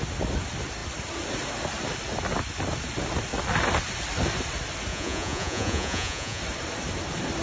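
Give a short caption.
Hurricane-force wind and heavy rain rushing steadily.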